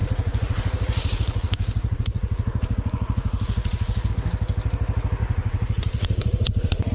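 CFMoto CForce 450L ATV's single-cylinder engine running at low revs in a steady, even pulse. A few sharp snaps and clicks cut through it, mostly about six and a half seconds in.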